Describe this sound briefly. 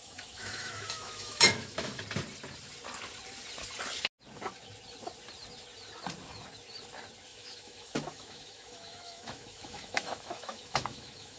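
Chickens clucking, with scattered short clicks and knocks.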